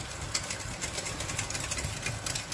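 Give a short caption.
Wire whisk beating a runny mix of egg, milk and oil in a glass bowl: a fast, steady run of light clicks as the wires strike the glass, with the liquid swishing underneath.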